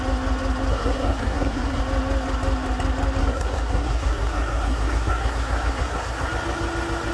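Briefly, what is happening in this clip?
Old John Deere tractor engine running steadily while driving an M&W FR-1000 PTO dynamometer, its even low beat under a whine that wanders in pitch.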